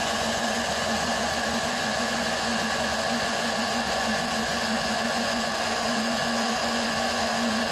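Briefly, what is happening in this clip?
RatRig V-Core 3 3D printer running mid-print: its cooling fans whir steadily with a constant airy whoosh.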